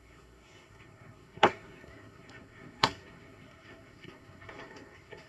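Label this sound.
machete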